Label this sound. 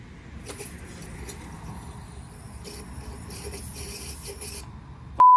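pressure washer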